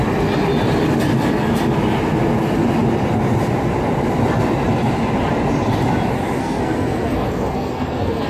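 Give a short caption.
Electric train running through a station: a steady rumble of wheels and motors.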